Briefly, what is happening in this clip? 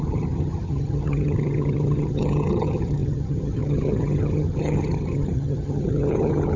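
Domestic cat purring continuously while being stroked on the head.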